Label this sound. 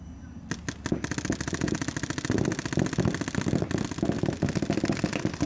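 paintball marker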